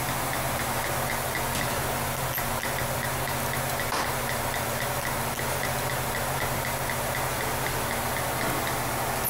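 Three-piece airlock on a glass carboy of fermenting ale ticking steadily, about four faint ticks a second, as gas from vigorous fermentation passes through it. A low steady hum lies underneath, and there is one sharper click about four seconds in.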